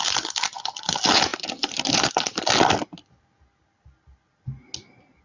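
Foil trading-card pack wrapper crinkling and tearing as it is opened and handled, stopping about three seconds in. A faint short click follows about four and a half seconds in.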